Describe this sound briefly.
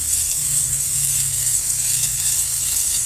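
Rubbing hiss of a lapping rod with lapping paste being worked back and forth inside a gun barrel, polishing the bore from breech to muzzle.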